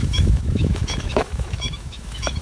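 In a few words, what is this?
stilt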